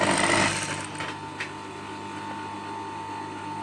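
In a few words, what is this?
sewing machine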